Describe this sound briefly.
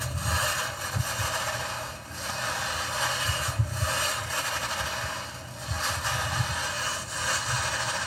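Two-man Roman-style frame saw drawn back and forth through a marble block with sand and water.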